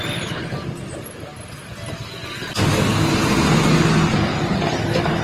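Bus engine running and road rumble heard from inside the passenger cabin, getting suddenly louder about two and a half seconds in.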